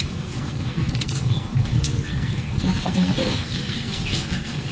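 Birds calling faintly over a steady outdoor background, with a few sharp clicks and rustles from handling sweet potato vines and pruning shears.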